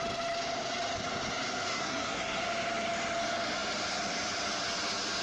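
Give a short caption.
Air ambulance helicopter flying low overhead, loud turbine and rotor noise with a steady high whine running through it.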